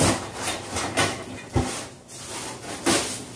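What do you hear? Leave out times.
Cardboard packaging rubbing, scraping and knocking as a shipping box is unpacked by hand, with a few sharper thumps scattered through.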